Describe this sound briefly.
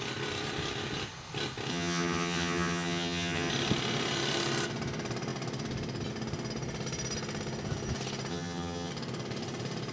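Pneumatic hammers working at a sandstone rock face, breaking off rock, hammering steadily over a constant machine hum.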